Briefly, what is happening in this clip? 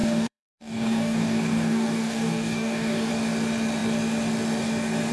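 Two-spindle CNC wood lathe turning two walking sticks at once, its spindle motors running at speed with a steady hum under a dense hiss of knives cutting the spinning wood.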